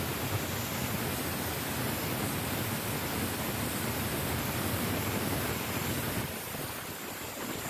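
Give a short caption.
Handheld gas blowtorch burning with a steady rushing hiss.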